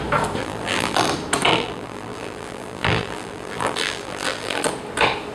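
Metal cabinet hinges being handled and set onto a drilled panel. A series of light clicks and knocks, spaced about a second apart.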